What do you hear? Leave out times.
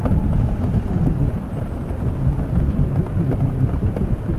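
Steady rain ambience, a constant wash of falling rain with scattered small drop ticks over a low, even rumble.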